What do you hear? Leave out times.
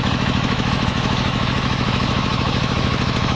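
Homemade engine-driven circular saw bench ripping jowar wood boards into planks: a steady engine drone under the blade cutting through the wood.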